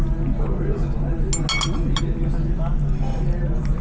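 Metal spoon clinking against a china dessert bowl, a few sharp ringing clinks about halfway through, over faint background chatter and a low steady hum.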